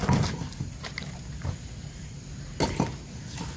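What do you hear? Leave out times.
Axe chopping into a firewood log: five sharp strikes at uneven intervals.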